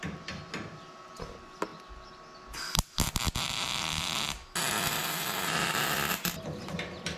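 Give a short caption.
Welder tacking steel suspension tabs.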